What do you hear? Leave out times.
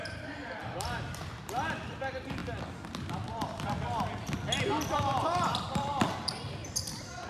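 A basketball dribbling on a hardwood gym floor, with players' and spectators' voices echoing around the hall.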